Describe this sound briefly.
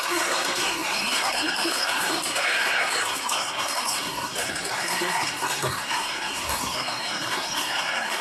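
A large flock of belled sheep: many metal sheep bells clanging and jangling continuously as the animals mill about.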